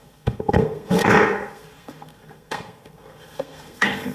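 Wooden knocks and thunks as the glued plywood toolbox top is pressed and seated onto its box-jointed sides: a quick cluster of sharp knocks, the loudest just over a second in, then two more spaced out.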